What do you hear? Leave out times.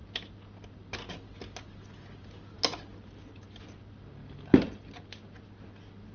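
Scattered plastic clicks and taps as DDR4 memory modules are pressed down into a motherboard's memory slots.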